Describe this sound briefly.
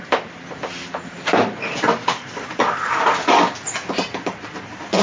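A car dashboard crash pad and its upholstery cover being handled on a workbench: the cover rubs and rustles, with a series of sharp knocks and taps as the pad is turned over and lifted.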